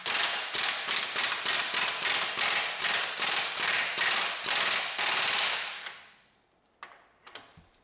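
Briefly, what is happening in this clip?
Impact wrench with a 32 mm socket driving off a front axle nut.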